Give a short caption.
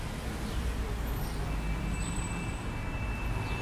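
City street ambience: a steady rumble of road traffic.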